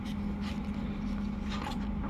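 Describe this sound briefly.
Pages of a paperback textbook being turned and leafed through by hand: soft, irregular paper rustles and flicks.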